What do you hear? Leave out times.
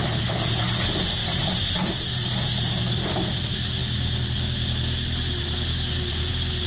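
Diesel engine of a Komatsu hydraulic excavator running steadily as it digs, its note shifting now and then with load, with a few knocks.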